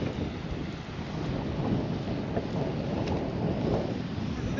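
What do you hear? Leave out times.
Steady wind noise on the microphone over the wash of choppy sea against the jetty, with a few faint knocks.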